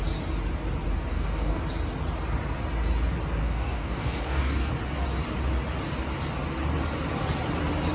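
Steady low rumble of background noise with no clear pauses, with a few faint short ticks now and then.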